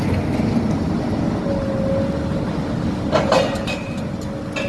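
Tracked demolition excavator working on a steel-framed building: its diesel engine runs with a steady low rumble, and a steady whine joins about two seconds in. Sharp metallic clanks and crashes of steel and debris come about three and a half seconds in, the loudest moment, and once more, smaller, near the end.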